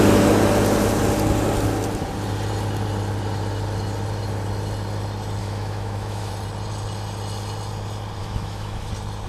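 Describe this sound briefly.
John Deere 4240S tractor's six-cylinder turbo diesel engine running steadily under the load of a five-furrow plough.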